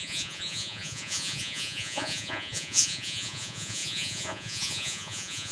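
Many small cage birds chirping and tweeting at once in a dense, steady twitter, with one sharp click about halfway through.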